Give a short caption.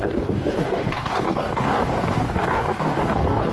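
Wind buffeting the microphone on a moving motorbike, with the bike's engine running underneath and uneven gusts and jolts from the dirt road.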